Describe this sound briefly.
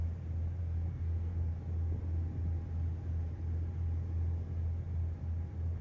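Steady low drone of a ship's engines, heard aboard at sea, with a fast even flutter.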